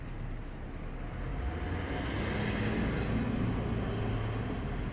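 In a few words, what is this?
vehicle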